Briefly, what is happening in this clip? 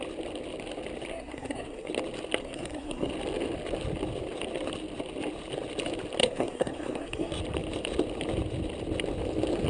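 Mountain bike rolling down a dry dirt singletrack: steady tyre noise on the trail and rattle of the bike, with scattered clicks and knocks from rocks and the drivetrain.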